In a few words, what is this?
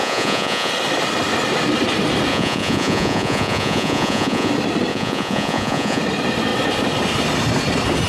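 freight train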